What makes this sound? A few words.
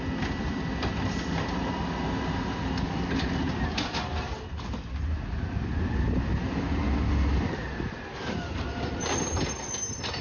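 garbage truck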